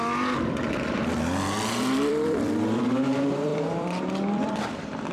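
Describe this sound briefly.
Supercar engines accelerating hard.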